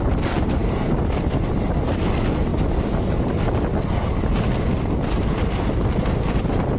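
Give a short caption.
Wind buffeting the microphone of a phone held out of a moving passenger train, over the steady rumble of the train running along the track.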